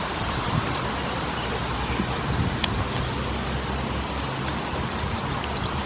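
Steady outdoor background noise with a low, uneven rumble and a few faint clicks.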